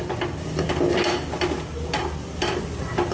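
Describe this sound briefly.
A wooden spatula stirring and scraping masala (ground spices in an onion-tomato paste) frying in oil in a pressure cooker.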